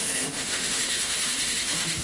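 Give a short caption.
Small LEGO robot's electric motors running as it drives through its program.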